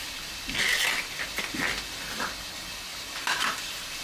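Knife scraping cream cheese out of a plastic tub into a plastic mixing bowl: a few short scrapes and taps, the loudest about a second in, then a sharp knock near the end.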